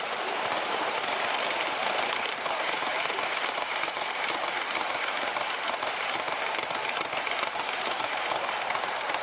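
Large-scale model train cars running past at close range, their wheels rattling and clicking over the brass track. The clatter swells in, holds steady, then drops away near the end as the train passes.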